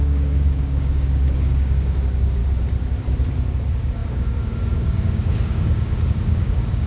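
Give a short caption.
Alexander Dennis Enviro400 double-decker bus driving, heard from inside the passenger saloon.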